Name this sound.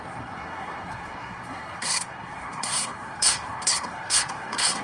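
ratchet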